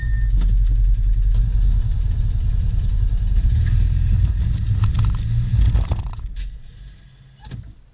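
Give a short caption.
Polaris Ranger 570 UTV's single-cylinder engine running under load while plowing deep snow, heard from inside the cab.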